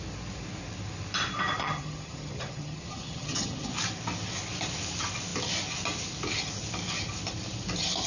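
Food sizzling in a hot pan while a spatula stirs and scrapes it: irregular clicks and scrapes over a steady sizzle.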